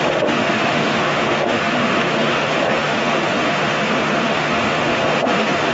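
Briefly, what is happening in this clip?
A person drinking from a mug.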